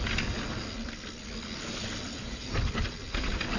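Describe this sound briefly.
Steel hardtail mountain bike (2020 Norco Torrent HT S2) riding down a rough trail: a steady low rumble from the tyres and the run, broken by frequent uneven knocks and clattering rattles as the rigid rear end takes the bumps.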